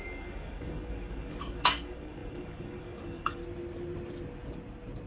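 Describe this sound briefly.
A spoon clinking against a ceramic bowl while eating.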